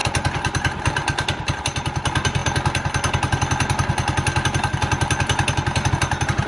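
Small air-cooled gas engine in a kids' Power Wheels ride-on car, idling steadily with an even, fast putter of about ten pulses a second.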